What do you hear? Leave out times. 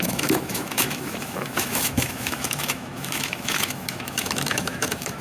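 Scattered light clicks and crinkling of brown paper as a hand scratches a pet rat lying on it in a cardboard box.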